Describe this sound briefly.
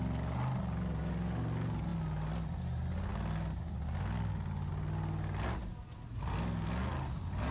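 Off-road race buggy engines running hard and revving as the cars climb a rocky hill, the engine pitch rising and falling again and again.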